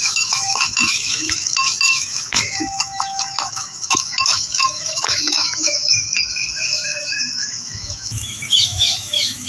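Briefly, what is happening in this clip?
Steel spoon clinking and scraping against a small clay pot as onions and tomatoes are stirred.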